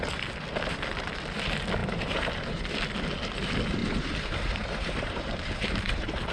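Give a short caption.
Wind rumbling on the microphone over steady crunching of walking across sand thick with broken shells, a dense irregular crackle.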